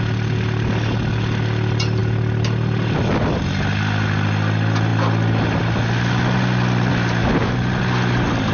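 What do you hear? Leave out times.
Old forklift's engine running as it moves a heavy pump jack frame, revving up and dropping back again and again.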